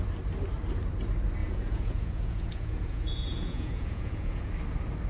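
Steady low rumble of outdoor background noise with faint voices, and a brief high steady tone a little past the middle.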